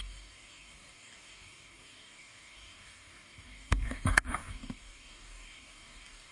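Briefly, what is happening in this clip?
Muddy flash flood rushing through a rocky wash, carrying a dense mat of logs and sticks.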